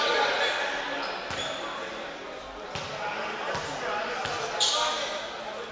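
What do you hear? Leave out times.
A basketball bouncing on a hardwood gym floor among the thuds and squeaks of play, under the continuous chatter and shouts of spectators echoing around a large hall.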